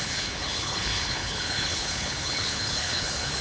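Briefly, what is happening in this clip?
Airliner jet engines on the ground.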